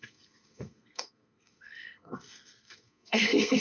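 A few faint clicks and small mouth sounds, then a woman laughs loudly in quick choppy bursts starting about three seconds in.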